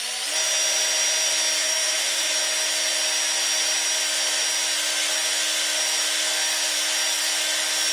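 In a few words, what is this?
cordless drill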